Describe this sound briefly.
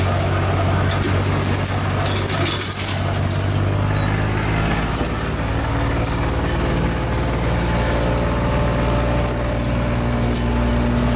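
Small bottom-trawl fishing boat's diesel engine running steadily under way.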